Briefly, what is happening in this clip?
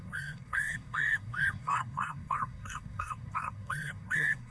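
A young puppy whimpering and crying: a rapid string of short, high-pitched cries, each rising and falling in pitch.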